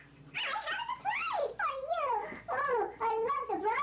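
Sped-up, high-pitched 'chipmunk' human voice making long gliding, squealing vocal sounds that rise and fall in pitch.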